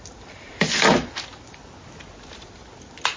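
Kitchen shears cutting into a snow crab leg's shell: a few small clicks, then one loud crack about a second in. A single sharp click near the end.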